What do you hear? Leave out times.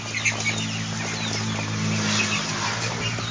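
A flock of Muscovy ducks and ducklings feeding on scattered grain: a constant chorus of thin, high duckling peeps, broken by several runs of rapid sharp clicks.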